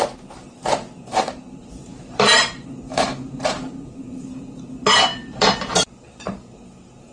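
Chef's knife chopping parsley on a plastic cutting board: about ten separate, unevenly spaced strokes that stop about six and a half seconds in.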